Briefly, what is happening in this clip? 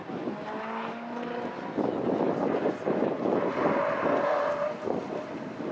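Toyota MR2 Mk1's mid-mounted four-cylinder engine driven hard through a slalom, its pitch rising and falling repeatedly as it accelerates and lifts off between cones.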